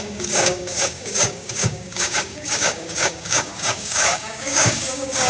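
Gloved hand rubbing dried seed heads back and forth against a wire-mesh screen in a wooden frame, a rhythmic scratching of about three strokes a second. The rubbing breaks the chaff down so the seeds fall through.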